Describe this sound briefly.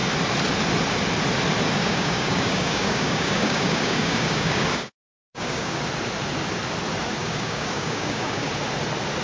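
Steady rushing of the river and waterfall at Brooks Falls.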